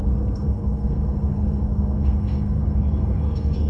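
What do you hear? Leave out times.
Outdoor ambience: a steady low rumble and hum.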